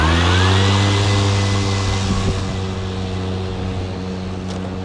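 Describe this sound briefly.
Ego Select Cut XP 56-volt battery lawn mower running with its blades engaged, cutting grass: a steady electric motor and blade hum that dips in pitch and climbs back up a few times.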